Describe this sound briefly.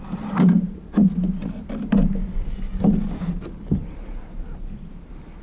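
Hollow knocks from a plastic kayak as it is paddled off a wooden dock, about five of them in quick succession, each with a low ring.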